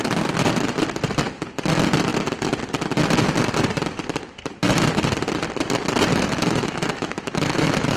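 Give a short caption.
Aerial fireworks display: a dense, continuous barrage of shell bursts, booming and crackling.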